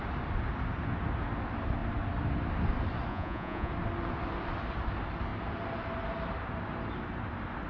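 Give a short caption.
Outdoor ambience of vehicle traffic: a steady low rumble with faint engine hum that comes and goes.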